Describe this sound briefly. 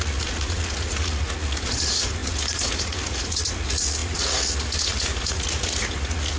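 Hands squeezing and crumbling pieces of boiled, dyed and dried gym chalk in a metal bowl: a steady soft crunching and crackling.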